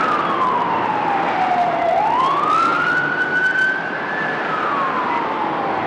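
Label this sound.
siren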